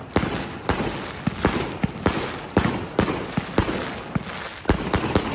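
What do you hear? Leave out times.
A 186-shot firework cake firing 20, 30 and 45 mm shells in rapid succession.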